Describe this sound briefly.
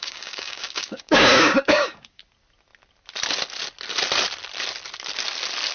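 Clear plastic bag crinkling as it is handled and torn open around a small plush toy.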